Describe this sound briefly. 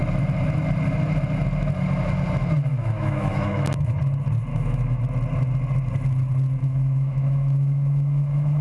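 Tow boat's engine running steadily at barefooting speed.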